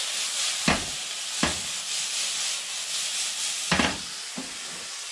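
Chopped bacon sizzling in a frying pan, a steady hiss, with three short knocks as the pan is shaken on the gas hob.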